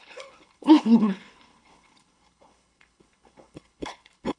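Sips and swallows from a drinking glass, with small wet clicks of gulping. A short vocal sound from the drinker about half a second in is the loudest thing.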